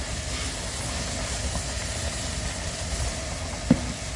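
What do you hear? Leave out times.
Food frying in a pan over a wood fire, sizzling, while a metal spatula stirs it, clinking and scraping against the pan in short clusters.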